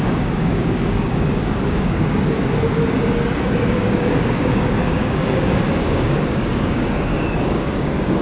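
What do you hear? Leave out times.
Subway train running past behind platform screen doors as it pulls out of the station.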